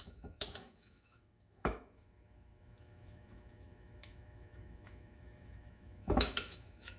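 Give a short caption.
A metal spoon clinking and scraping against a glass mixing bowl and the air fryer basket.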